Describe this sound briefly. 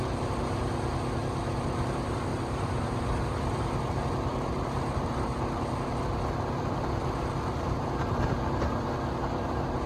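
Speedboat's engine running steadily under way: a constant drone with an even rushing noise over it.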